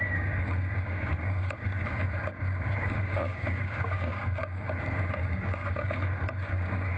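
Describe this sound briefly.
Wind and water rushing over a camera mounted on an International Moth sailing dinghy sailing fast downwind, with a steady low rumble of buffeting and spray.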